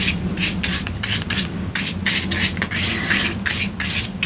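Flat paintbrush dry-brushing PaperArtsy Fresco Finish paint across a sheet of card: quick, scratchy back-and-forth strokes, several a second.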